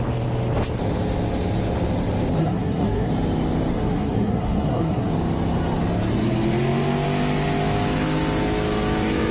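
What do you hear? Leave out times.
V8 engine at full throttle accelerating hard.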